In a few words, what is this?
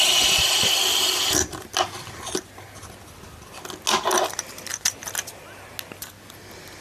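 fidget spinner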